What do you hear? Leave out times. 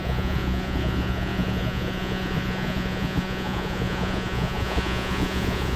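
ATV (quad bike) engine running steadily, a low, even drone that holds its pitch and level throughout.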